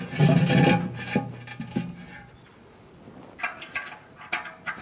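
A ceramic fire ring knocks down into a kamado grill's ceramic firebox, then scrapes and grates, ceramic on ceramic, as it is worked into place. A few light clicks and scrapes follow near the end.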